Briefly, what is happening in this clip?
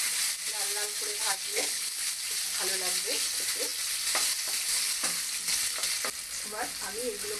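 Potato and pumpkin cubes sizzling as they fry in hot mustard oil in a nonstick pan, stirred and scraped with a utensil.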